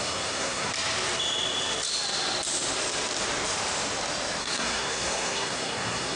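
A few sharp snaps and thuds, irregularly spaced, over the murmur of a crowd in a large hall: the strikes and stamps of a karate kata.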